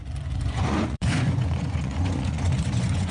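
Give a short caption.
Engines of old Chevrolet drag cars idling and being revved at the drag strip, the pitch climbing and falling with each rev.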